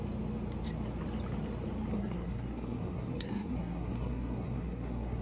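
Water bubbling in a glass beaker bong as smoke is drawn through it.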